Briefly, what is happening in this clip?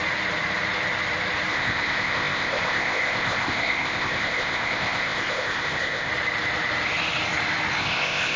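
Case IH combine running steadily while standing still, its engine hum carrying a steady high-pitched whine.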